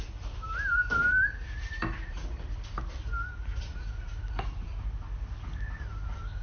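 A person whistling a wavering tune in three short phrases, with a few sharp knocks of wooden pieces being set down on a workbench.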